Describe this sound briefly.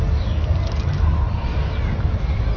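Outdoor rural ambience.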